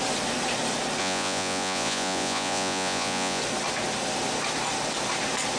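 Kitchen knife slicing yuzu peel into fine strips on a wooden cutting board: the blade knocks sharply on the wood at irregular intervals, roughly two a second, coming closer together near the end.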